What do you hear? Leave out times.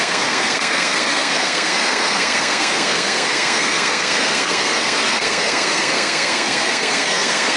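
Rocky stream rushing over stones in shallow rapids.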